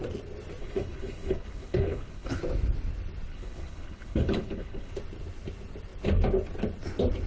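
A few knocks and clicks of a plastic plug being worked loose and pulled out of a power inverter's AC outlet, the sharpest about six seconds in.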